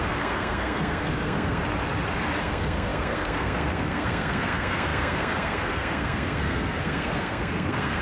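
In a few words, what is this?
waves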